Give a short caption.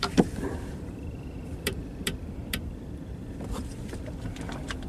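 Scattered sharp clicks and taps from the knobs and buttons of a Midland Alan 78 Plus Multi CB radio, worked by hand to switch it over to UK FM mode.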